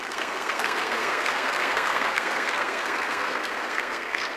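Audience applauding, building up over the first second and fading away near the end.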